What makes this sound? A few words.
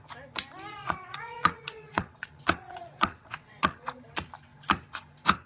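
mortar and pestle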